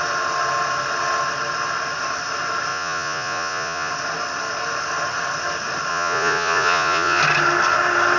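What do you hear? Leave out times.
TCM 706 loader's engine running steadily while the machine drives.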